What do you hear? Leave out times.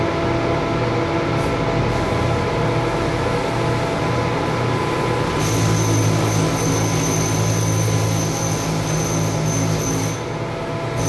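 Loud, steady industrial machinery drone with several steady hum tones, heard inside a steel ship hull compartment.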